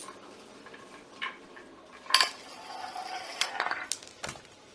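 Scattered clicks and knocks of a homemade chain-reaction machine, as a marble and a toy car run down wooden ramps and wooden blocks knock into one another on a concrete floor. The sharpest knock comes about halfway through.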